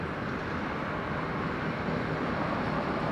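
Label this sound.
jet airliner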